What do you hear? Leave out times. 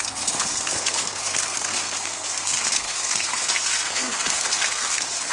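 A thin stream of water splashing steadily into a shallow pool, with dogs wading and sloshing through the water.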